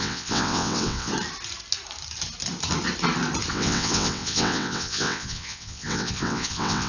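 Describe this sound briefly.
Two small dogs, a cockapoo and a shih tzu, play-fighting, growling in short bursts again and again.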